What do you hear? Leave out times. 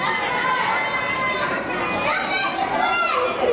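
Audience of many children shouting and calling out together at once, a loud, steady jumble of high voices with no single clear speaker.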